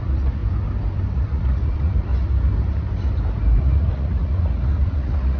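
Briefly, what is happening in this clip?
Steady low rumble of heavy diesel machinery, excavators working on flood debris, with a few faint ticks.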